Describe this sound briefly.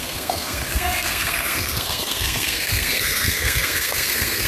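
Steady running water, with gusts of wind rumbling on the microphone.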